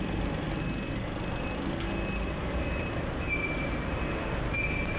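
Street traffic noise: a steady low rumble from motorcycle-tricycle engines, with several short high-pitched chirps scattered through it.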